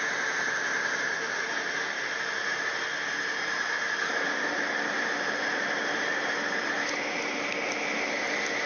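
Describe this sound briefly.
Mercedes-Benz O-500 MA articulated bus with a Voith DIWA automatic gearbox running, a steady high whine over the engine.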